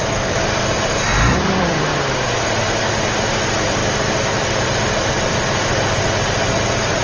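A 1981 Jeep CJ7's engine idling on a Weber 32/36 carburetor while the idle mixture screw is turned to lean it out, with a brief change in the engine note about one and a half seconds in.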